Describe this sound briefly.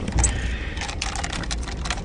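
Handling of a fish lip grip and hanging scale while weighing a bass: small metal and plastic clicks, rattles and rustling.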